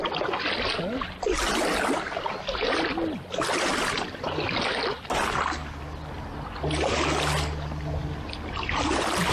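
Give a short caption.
Double-bladed kayak paddle strokes.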